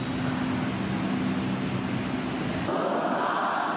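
Many voices begin singing together about three seconds in, a choir or congregation starting a hymn with the sound blurred by the church's echo. Before that there is a steady low hum.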